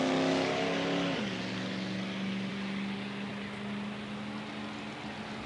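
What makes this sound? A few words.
car engine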